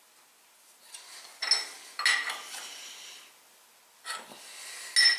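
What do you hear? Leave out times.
Scattered light metallic clicks, taps and scrapes of a steel V-block and its clamps being handled on a milling-machine table while it is aligned and tightened down.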